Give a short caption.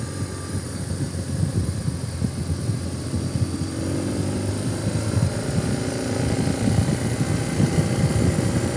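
Motorcycle engine running steadily at road speed, under a fluctuating rumble of wind on the microphone.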